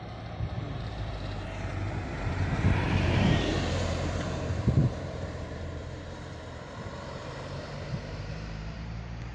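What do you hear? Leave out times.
Road vehicles' engines passing on a bend: a tour bus's engine going by and pulling away.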